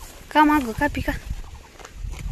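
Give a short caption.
Gusty wind rumbling on a phone microphone.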